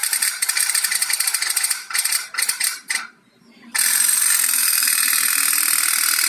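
Pop-pop steam boat's heated Pepsi-can boiler chattering with a rapid, high-pitched rattle: steam pulses drive water out of its tubes and push the boat along. The chatter drops out for about a second midway, then comes back steady.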